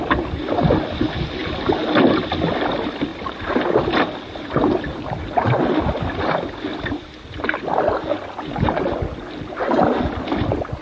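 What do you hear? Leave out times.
Canoe being paddled.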